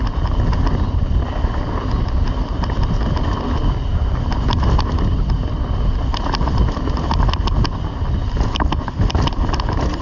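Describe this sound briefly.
Mountain bike rolling fast down a dirt trail: a steady rumble of wind on the microphone and tyres on dirt.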